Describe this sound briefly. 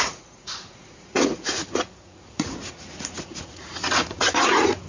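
Items being handled in a cardboard box: a string of short rustles and scrapes of cardboard and packaging.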